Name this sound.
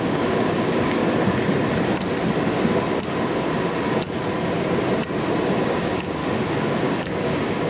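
model railway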